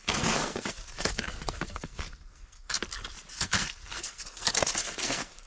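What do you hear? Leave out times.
Snowshoes crunching and scraping on hard snow in irregular steps.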